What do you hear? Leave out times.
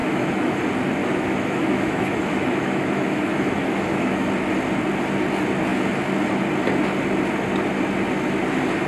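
Steady drone of commercial kitchen ventilation, with a low hum under a rush of air. A few light knife taps on a plastic cutting board.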